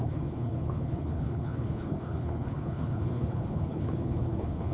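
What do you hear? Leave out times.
Low, steady rumble of a ten-unit lashup of diesel-electric freight locomotives working toward the crossing, led by a GE D9-40CW, with a thin steady high insect buzz and a few faint short bird calls over it.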